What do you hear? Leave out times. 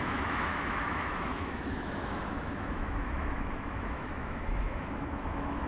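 Lockheed ER-2's single General Electric F118 turbofan running at low taxi power as the jet rolls slowly along the runway: a steady jet rush over a low rumble, swelling and easing several times.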